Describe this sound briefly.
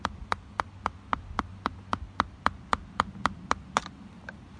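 A wooden baton taps the spine of an Anglo Arms 7-inch laced knife, driving the blade into a wooden spear shaft to split out a notch. A few scattered taps come first.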